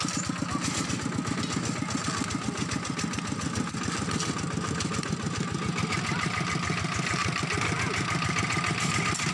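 Single-cylinder diesel engine of a two-wheel walking tractor running steadily with an even, rapid chugging.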